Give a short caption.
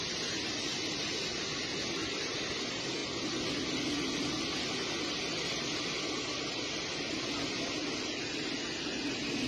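Wing-mounted turbofan jet engines of a US military transport plane running loud and steady as it moves along the runway.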